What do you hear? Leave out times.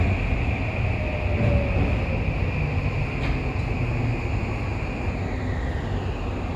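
Toei 5500 series subway train's Mitsubishi full-SiC VVVF inverter whining and falling in pitch as the train brakes into a station, over the steady rumble of wheels and running noise inside the car.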